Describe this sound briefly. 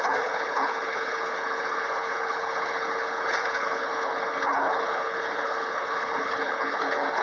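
Komatsu PW150 wheeled excavator running with its hydraulics working the boom, bucket and dozer blade: a steady mechanical hum with one constant tone, broken by several short clunks.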